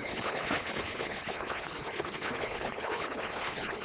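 Steady high-pitched chorus of cicadas that does not let up, with a few faint light taps.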